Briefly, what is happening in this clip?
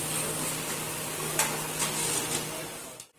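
Kitchen ambience while food is dished out: a steady low hum under scattered sharp clinks and scrapes of metal ladles against steel pots and ceramic plates.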